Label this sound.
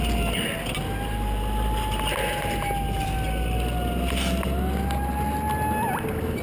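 airsoft gun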